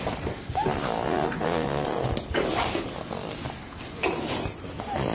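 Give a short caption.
A baby making breathy, grunting vocal sounds while crawling, with a few sharp clicks of plastic toy rings against the floor.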